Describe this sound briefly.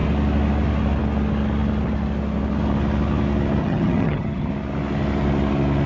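A river cargo boat's engine running steadily as the boat passes close through the sluice, over churning, rushing water.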